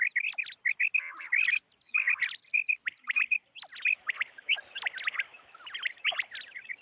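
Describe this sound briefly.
Female common quails calling: quick runs of short, high, chirping notes repeated over and over, with now and then a longer call sliding downward.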